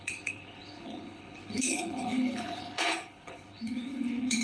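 Metal spoon clinking against a glass salt jar and a steel bowl as salt is spooned onto fish: scattered light clinks, some briefly ringing, with the loudest a sharp knock about three seconds in.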